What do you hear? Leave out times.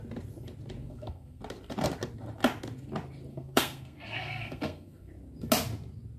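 Hard plastic fruit crates clacking and knocking as one crate is fitted over another as a lid and fastened to it.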